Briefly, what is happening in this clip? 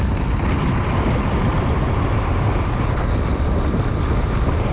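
Sodi RT8 rental kart's engine running at racing speed, its note rising and falling through the corners, heard close up from the kart with road rumble and wind over the camera.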